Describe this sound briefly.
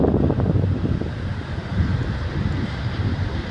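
Wind buffeting the microphone in uneven gusts over a steady low outdoor rumble.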